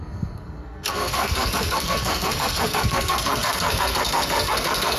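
Ford Transit van's diesel engine cranking on its starter motor without catching, starting suddenly about a second in with a rapid, even pulsing. This is a non-start after the van stood for months, which is being put down to fuel not getting through to the engine.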